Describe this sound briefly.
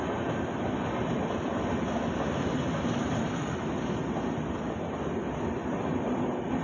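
Indian Railways express passenger coaches rolling past at speed: a steady, loud rumble and rattle of steel wheels on the rails.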